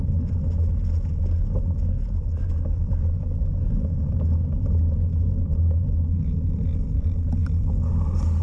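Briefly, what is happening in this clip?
Steady wind buffeting on the microphone and the rumble of a cyclocross bike's tyres on dirt and tarmac while racing, with scattered knocks from bumps in the path.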